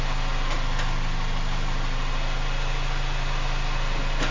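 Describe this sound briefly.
Mazda CX-5 engine running as the SUV is driven up onto metal portable ramps. There is a steady low engine hum.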